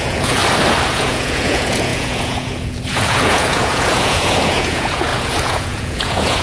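Small waves washing up on a sandy shore, the surf noise swelling and fading every few seconds, with wind rumbling on the microphone.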